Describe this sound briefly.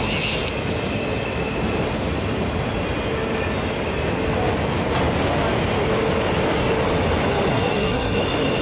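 Autorack freight cars rolling past close by: a steady rumble and clatter of steel wheels on rail.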